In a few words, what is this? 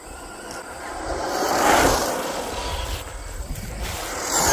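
RC car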